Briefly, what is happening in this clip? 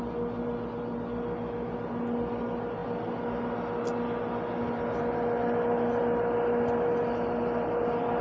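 Steady hum of a container ship's engine and machinery heard on deck, holding a few constant tones.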